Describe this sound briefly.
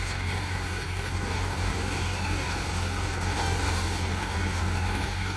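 Komatsu D20P bulldozer's diesel engine running steadily with a deep, even drone.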